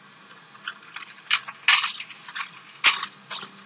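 Scallops sizzling in hot oil in a frying pan as they are laid in one at a time: a scattered series of faint, short crackles, loudest about two and three seconds in.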